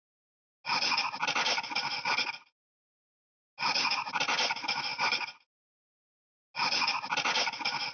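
Pencil scratching across paper as it writes, in three matching spells of about two seconds each, about three seconds apart.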